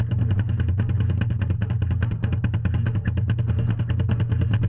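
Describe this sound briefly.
Marching drumline playing a fast, steady run of drum strokes, picked up by a GoPro strapped to a bass drummer's harness, over a constant low rumble.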